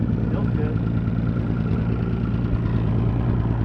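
Boat's outboard motor idling steadily, a low hum with a faint high whine over it.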